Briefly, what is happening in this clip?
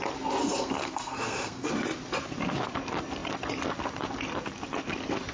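Close-miked eating: a person biting into and chewing crunchy raw garlic cloves and shrimp coated in chili-oil sauce, with many sharp, irregular crunches throughout.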